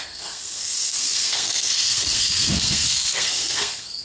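A steel tape measure's blade paying out of its case as it is walked across the garage, a steady hiss that builds, holds for about three seconds and fades, with a brief deeper rumble a little past the middle.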